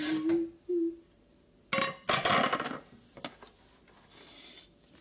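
A woman's short hummed notes at the start, then a clatter of a glass food container and dishes knocking on a table about two seconds in, followed by a few lighter clinks.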